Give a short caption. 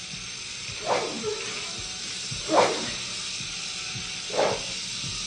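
Gas hissing steadily from an opened ether cylinder valve.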